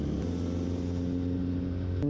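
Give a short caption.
Suzuki GSX-S750's inline-four engine under way, heard from the rider's seat.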